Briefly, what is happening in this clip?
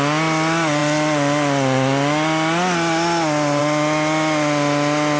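Two-stroke chainsaw running at full throttle while cutting into a standing tree trunk to fell it; the engine note sags and recovers again and again as the chain bites into the wood.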